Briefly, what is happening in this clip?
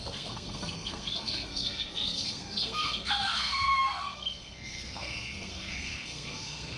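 Dense chorus of many caged birds chirping and twittering at once, with louder single calls standing out now and then over a faint low hum.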